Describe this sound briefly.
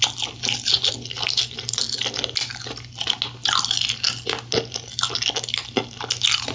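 Close-up eating sounds of a sauced fried chicken drumstick: crisp, irregular crunching and wet chewing as the coating and meat are bitten and chewed, continuing throughout.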